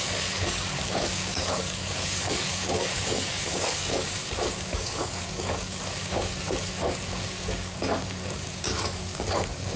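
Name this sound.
frying food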